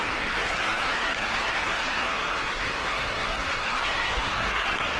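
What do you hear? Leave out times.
Small Black Sea waves breaking and washing up a sandy shore in a steady hiss, with wind rumbling on the microphone.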